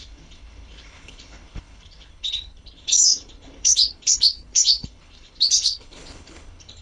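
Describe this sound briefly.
Caged European goldfinch singing from under a cage cover.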